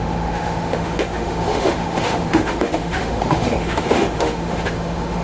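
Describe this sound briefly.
Small goat hooves clattering and knocking irregularly on a plywood platform as Nigerian dwarf goat kids shuffle and jostle, over a steady low hum.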